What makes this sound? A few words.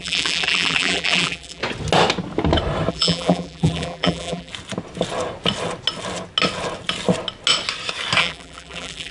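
spice grinder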